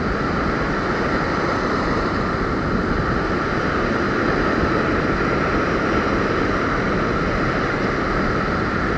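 Steady rush of breaking surf, with wind buffeting the microphone.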